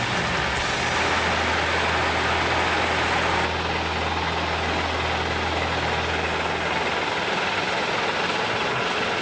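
UD Trucks Quon tractor's diesel engine idling steadily, a low drone that weakens about six and a half seconds in.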